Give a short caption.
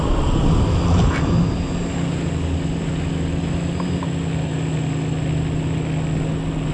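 A homebuilt electric quadcopter's motors and propellers spin up and run in flight, heard close up from a microphone on the craft. The hum is steady.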